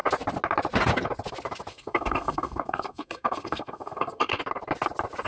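Kitchen knife rapidly chopping hard-boiled eggs on a wooden cutting board: quick repeated taps of the blade on the board, with a brief pause about one and a half seconds in, stopping near the end.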